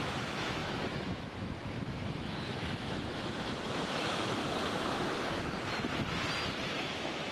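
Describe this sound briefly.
Small surf breaking on a sandy shore: waves crash and the foam washes up the beach.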